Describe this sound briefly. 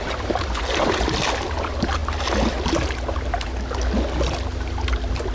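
Small waves lapping and splashing against shoreline rocks, with a steady low rumble underneath and scattered small clicks.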